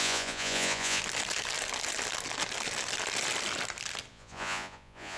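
Clear plastic bag crinkling as it is handled and a keypad reader is pulled out of it: dense crackling for about four seconds, thinning to a few brief rustles after that.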